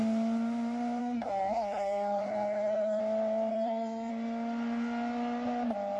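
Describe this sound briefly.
Rally car on a closed stage: the engine comes up the road, its note wavers and dips as it slows through a hairpin.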